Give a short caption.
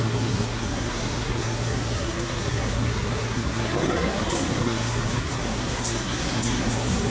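Steady low hum of a city centre, with faint voices of people walking by.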